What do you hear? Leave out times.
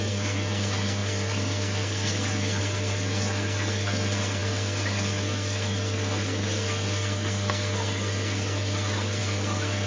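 Reef aquarium pump and water circulation running: a steady low hum with a constant hiss of moving water and faint crackles.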